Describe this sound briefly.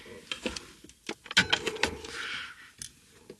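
Rustling and scraping of a fabric pocket cover being pressed into place over a car's window, with scattered knocks and clicks.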